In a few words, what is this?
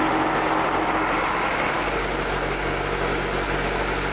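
reciprocating saw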